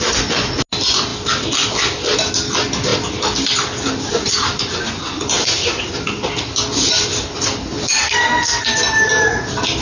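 Close-up chewing of crunchy raw cucumber: an irregular run of sharp crunches, several a second.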